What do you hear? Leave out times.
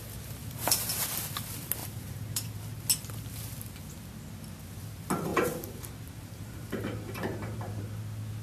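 Scattered clicks and clinks of metal hand tools.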